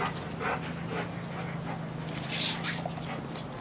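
A dog panting close to the microphone, short breaths about half a second apart, over a steady low hum.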